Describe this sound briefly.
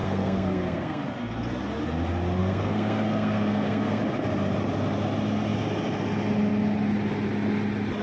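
Caterpillar D6R XL bulldozer's diesel engine running steadily under load as the dozer pushes soil with its blade.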